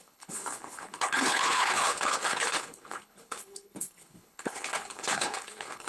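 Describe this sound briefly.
Dry fruits and nuts being handled in dishes and containers.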